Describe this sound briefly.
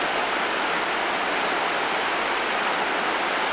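A shallow river running fast over rocks: a steady, even hiss of moving water.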